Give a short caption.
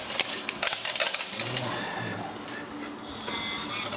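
Railway ticket vending machine printing and dispensing tickets: a run of rapid clicks.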